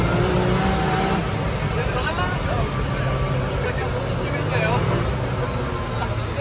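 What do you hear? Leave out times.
Can-Am Maverick's Rotax V-twin engine under hard driving.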